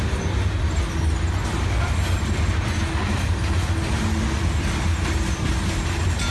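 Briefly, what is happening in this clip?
Freight cars of a passing mixed train rolling steadily over the rails with a heavy low rumble, mixed with the idling of BNSF diesel locomotives standing on the next track.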